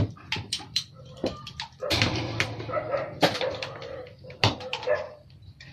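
An animal's whines and yips, among a series of sharp clicks and knocks.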